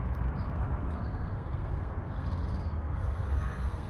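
Steady low rumble of city traffic, with a few faint bird calls over it.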